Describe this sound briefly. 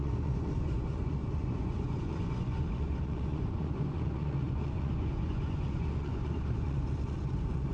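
Class 52 'Western' diesel-hydraulic locomotive's twin Maybach diesel engines running steadily, heard from inside the cab as the locomotive moves along slowly.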